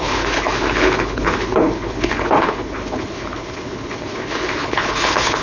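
A few light, irregular knocks and clicks, as of objects being handled, over a faint steady hum of room tone; the loudest come about one and a half and two and a half seconds in, with a quick cluster near the end.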